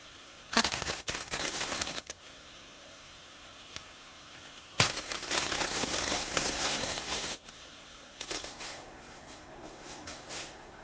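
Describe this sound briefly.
Harbor Freight 220 V MIG welder laying weld beads on steel frame rails. It opens with a quick string of sharp crackles.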